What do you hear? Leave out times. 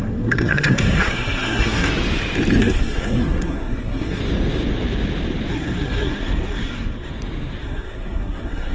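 Airflow buffeting the camera microphone of a tandem paraglider in flight: a steady, low, gusting rush.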